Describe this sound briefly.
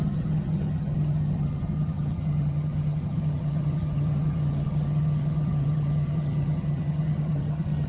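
Volvo B12BLEA articulated bus's rear-mounted diesel engine and Voith DIWA automatic drivetrain, heard from inside the rear cabin while under way.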